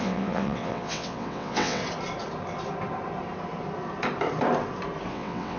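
A knife scraping scales off a perch in short strokes, with a low steady hum that stops about half a second in. About four and a half seconds in comes a single sharp clatter of hard things knocked on the table, the loudest sound.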